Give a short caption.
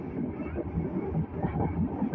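Metre-gauge passenger train running, the carriage and wheels rattling and rumbling on the track.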